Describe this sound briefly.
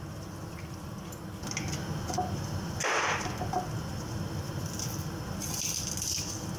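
Raw chicken pieces and sliced vegetables being handled and laid into a glass baking dish: soft squishes and rustles.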